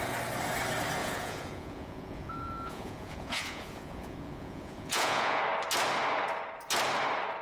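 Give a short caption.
A steady mechanical hum runs and stops.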